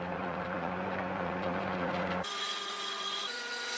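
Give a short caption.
Combination woodworking machine with its table saw running steadily while wooden boards are ripped through the blade, cutting noise coming and going in several passes with short breaks.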